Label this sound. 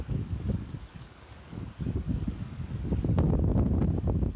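wind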